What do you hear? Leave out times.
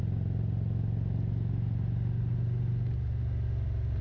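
A 2023 Indian Roadmaster's air-cooled V-twin engine runs at road speed, heard from on board the motorcycle. Its low note shifts in pitch a few times as the throttle is eased and opened through the bends.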